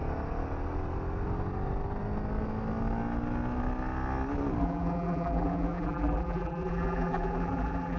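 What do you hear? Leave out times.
Royal Enfield Himalayan 450's 452 cc single-cylinder engine accelerating hard through the gears at highway speed, heard from the rider's seat.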